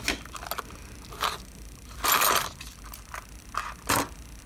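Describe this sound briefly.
Small metal screws and camera parts rattling and clinking in a plastic bottle cap, with scattered clicks of parts being handled.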